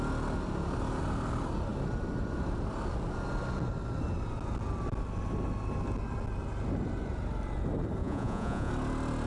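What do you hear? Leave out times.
625 cc CFMOTO ATV engine running as the quad rides through snow, its pitch rising and falling with the throttle, with a higher whine that glides up and down over the engine note.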